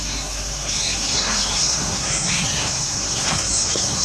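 Steady high-pitched drone of insects with many short bird chirps and whistles scattered over it.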